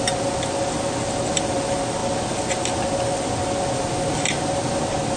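Small, faint clicks and ticks of a soldering iron tip and solder wick touching a circuit board while cleaning old solder off a connection, the sharpest click about four and a half seconds in, over a faint steady hum.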